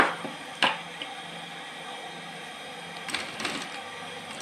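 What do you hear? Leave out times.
Industrial sewing machine stitching quilted faux-leather (skai) bag panels together, a steady machine hum throughout. A few sharp clicks and knocks break in at intervals.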